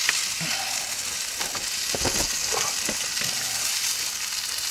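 Potatoes and pork fat frying in a pan, a steady sizzle, while a wooden spatula stirs them with a few light knocks against the pan.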